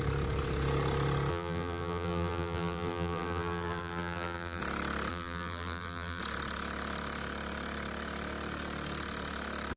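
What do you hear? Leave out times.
Small single-cylinder GX200-clone engine on a longtail surface-drive boat motor, running steadily.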